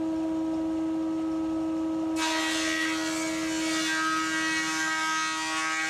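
Powermatic 20-inch thickness planer running with a steady tonal hum; about 2.2 s in, the cutterhead knives bite into a rough board fed through the rollers, and a loud, harsh cutting noise lasts about four and a half seconds before the machine settles back to its running hum as the board clears the knives.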